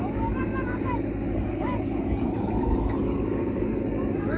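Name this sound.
backhoe loader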